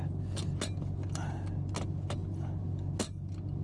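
Sharp clicks and knocks of a camera mount being handled against the truck cab's overhead locker, about six in all, the loudest about three seconds in, over a steady low hum.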